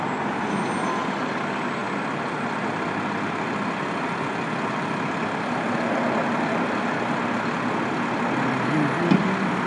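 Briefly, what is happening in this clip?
A DSNY rear-loading garbage truck's engine running steadily.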